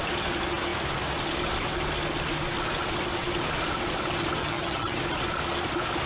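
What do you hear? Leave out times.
Steady hiss of wind and trickling water.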